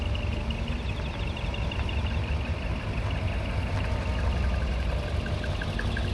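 Heavy truck's diesel engine running low and steady as the truck rolls slowly past at close range.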